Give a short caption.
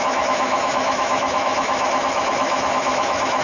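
Domestic electric sewing machine stitching through layered fabric and water-soluble stabiliser, running in long steady runs.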